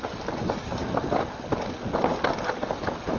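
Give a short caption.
Mountain bike rolling downhill on a dirt singletrack, its chain and frame rattling and clattering over roots and rocks while the tyres crunch on the dirt.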